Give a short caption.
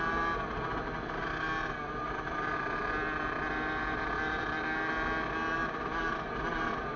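Kawasaki KX65's small two-stroke single-cylinder engine running at a steady cruising speed, its pitch dipping and rising a little, with wind rumble on the microphone.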